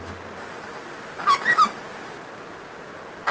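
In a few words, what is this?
budgie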